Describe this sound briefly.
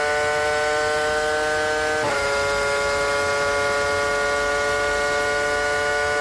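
Toyota TF104 Formula One car's 3.0-litre V10 at full throttle, heard onboard: a high scream that climbs in pitch through the gears, with a quick drop at each upshift.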